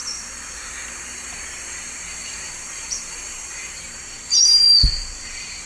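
Tropical rainforest field recording: a steady background of insect hiss, broken about four and a half seconds in by a brief, loud, high chirp and a low thump.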